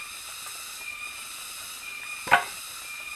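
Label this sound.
insects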